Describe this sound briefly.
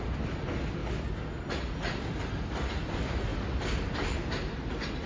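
New York City subway train running through a station with a steady rumble, its wheels clicking over rail joints, growing louder as it comes in.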